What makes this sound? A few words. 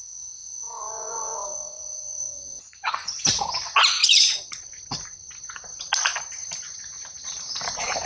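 insects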